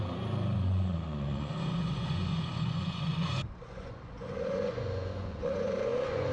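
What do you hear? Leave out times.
Subaru EE20 2.0-litre boxer turbo-diesel in a Forester with a custom exhaust, revved up and down several times while standing.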